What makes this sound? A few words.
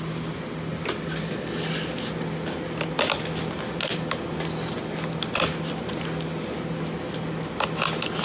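fiber connector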